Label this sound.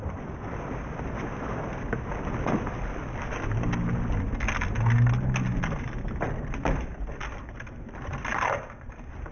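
boat noise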